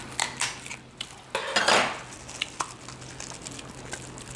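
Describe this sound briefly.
Steamed king crab shell being cracked, snipped with kitchen scissors and pulled apart by gloved hands, with plastic gloves crinkling: an irregular scatter of sharp cracks and snaps.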